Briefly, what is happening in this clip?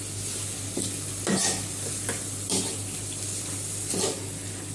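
Metal spatula scraping and knocking against a metal wok as pieces of beef are stir-fried, in irregular strokes over a steady sizzle of frying.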